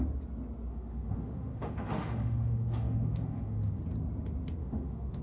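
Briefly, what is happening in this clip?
Rear-loading garbage truck's engine running steadily.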